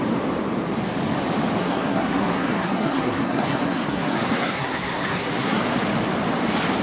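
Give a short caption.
Steady wash of ocean surf.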